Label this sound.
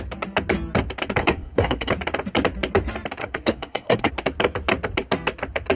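tap shoes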